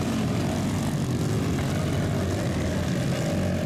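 Several youth racing ATV engines running together in a steady, loud buzzing drone.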